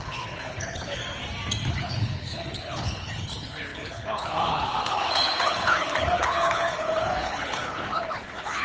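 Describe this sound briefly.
Basketball bouncing on a hardwood gym floor during play.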